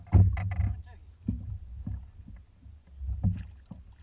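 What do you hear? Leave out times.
Irregular low rumbling gusts of wind on the microphone.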